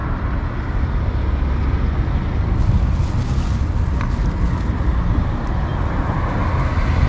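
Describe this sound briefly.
Road traffic on a nearby street: a steady low rumble from passing cars that swells and fades several times.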